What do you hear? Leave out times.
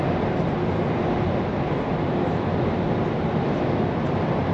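Scania P410 truck driven at a steady speed, heard from inside the cab: an even engine drone under constant road and tyre noise.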